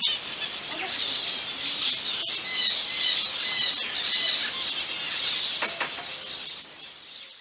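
Small birds chirping, with a quick run of short, high chirps about two and a half seconds in; the sound fades out near the end.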